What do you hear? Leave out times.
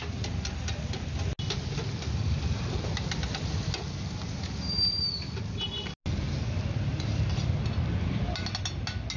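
Pork sisig sizzling on a hot cast-iron sizzling plate, with a metal spoon and spatula scraping and clinking against the plate in quick irregular clicks. A steady low rumble runs underneath.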